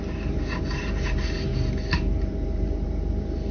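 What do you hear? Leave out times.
Knife scraping and cutting through trout flesh along the ribs and spine on a wooden cutting board: scattered rasping strokes.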